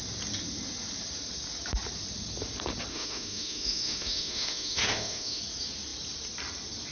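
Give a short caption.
Steady high-pitched insect chorus.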